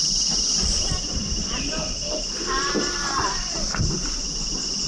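Steady high-pitched chorus of insects, with a fast pulsing trill running beneath it. A short call sounds about three seconds in, and a sharp click about a second later.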